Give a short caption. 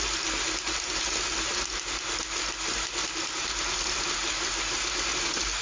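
RigidBot 3D printer running a print, its stepper motors driving the print head back and forth.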